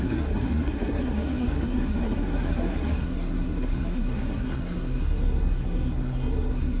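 Volvo B7TL double-decker bus running on the move, heard from inside: a steady low engine and road drone with a faint steady high whine from the engine's cooling fan, the sound enthusiasts call 'hoovering'.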